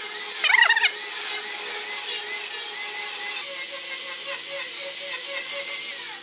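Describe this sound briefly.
Handheld electric angle grinder with a sanding disc running against wood: a steady motor whine under the hiss of the disc on the wood.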